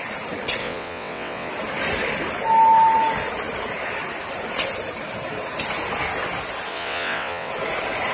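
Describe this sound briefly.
Fried wheat-flour chip production line running.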